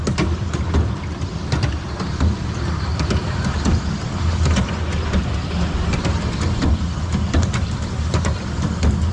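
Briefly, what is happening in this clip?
Miniature railway train running along its track, heard from on board: a steady low rumble with frequent irregular clicks and rattles from the wheels and carriage.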